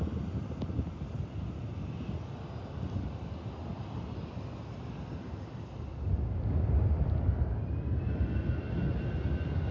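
Airbus A321 jet engines spooling up for takeoff: a steady low rumble that grows much louder about six seconds in, with a steady high whine joining it a couple of seconds later.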